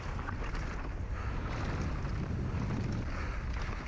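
Wind rushing and buffeting over a helmet- or chest-mounted action camera's microphone during a fast mountain-bike descent. The bike rattles and knocks over rough ground throughout.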